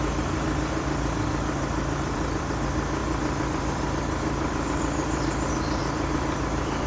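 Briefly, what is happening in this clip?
Steady low hum of road vehicles idling while they wait.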